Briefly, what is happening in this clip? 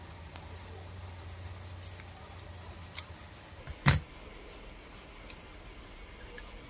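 Hands reassembling a metal spinning fishing reel: faint rubbing and handling of its parts.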